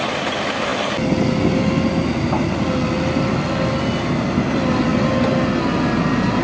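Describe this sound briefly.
A concrete mixer truck runs with an even, hissy noise as concrete pours down its chute.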